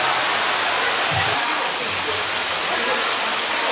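Steady rush of running water, with faint crowd chatter beneath it.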